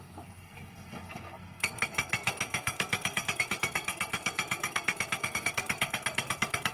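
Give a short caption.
Hydraulic rock breaker on a Caterpillar excavator hammering rock in rapid, evenly spaced blows.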